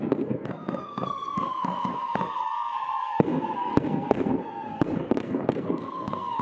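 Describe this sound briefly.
30 mm, 30-shot firework cake (Celtic Fireworks Spunky Monkey) firing whistling shots one after another.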